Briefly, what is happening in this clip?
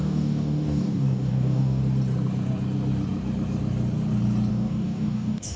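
McLaren supercar engine running with a steady low drone.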